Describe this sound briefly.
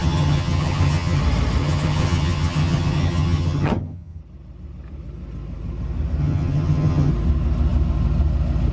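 1969 Ford Bronco's 351 V8 running steadily through a Flowmaster dual exhaust, a low, even engine note.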